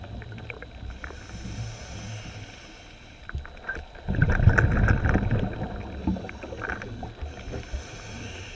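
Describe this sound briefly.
Muffled underwater sound heard through a camera housing.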